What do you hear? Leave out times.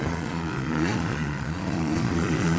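Dirt bike engines revving on a motocross track, the pitch rising and falling over and over as the riders accelerate, shift and back off through the jumps.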